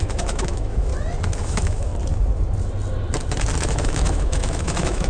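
Dry leaves and twigs rustling and crackling in four short bursts, about two seconds apart, over a steady low rumble, with a few brief rising chirps in between.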